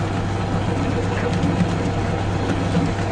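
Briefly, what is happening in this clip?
Large commercial planetary mixer running steadily, its flat beater churning a thick mixture of butter, sugar and ghee: a constant motor hum with a low, pulsing churn.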